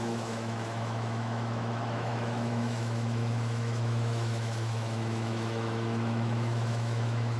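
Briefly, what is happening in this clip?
Greenworks 20-inch 12-amp corded electric lawn mower running at full speed while being pushed across the lawn, a steady motor hum under the rush of the spinning blade.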